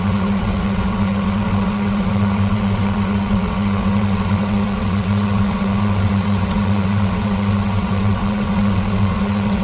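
Steady low electrical hum of running equipment, with one strong even tone and a rumble beneath it.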